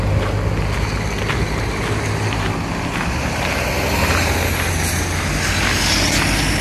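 Road traffic: a low steady engine hum with tyre and road noise, swelling in the second half as a vehicle passes.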